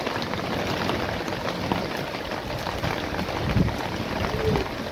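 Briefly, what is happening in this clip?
Steady rain falling: an even hiss made of many small drop ticks.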